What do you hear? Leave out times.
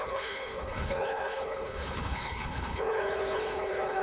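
CSX freight train's diesel locomotive air horn sounding several blasts, the last one long.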